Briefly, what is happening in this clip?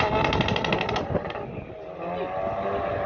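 Two hot hatchbacks, a Volkswagen Golf GT and a Ford Focus ST, launching from a standing start and accelerating hard down a runway, heard from a distance and mixed with people's voices.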